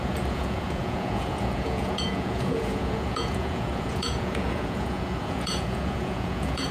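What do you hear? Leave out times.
Spatula tossing cut cucumber and carrot in a glass mixing bowl: about a dozen irregular sharp clinks and taps against the glass.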